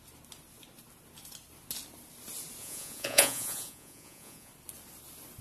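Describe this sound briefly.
Plastic ink tubing and a small ink damper being handled and fitted by hand: scattered light clicks and rustles.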